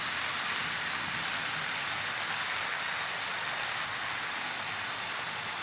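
Tri-ang Hornby OO-gauge model trains running at speed on metal Super 4 track: a steady running noise of tender-drive motors and wheels on the rails.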